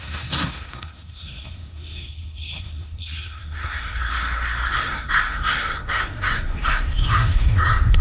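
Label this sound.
footsteps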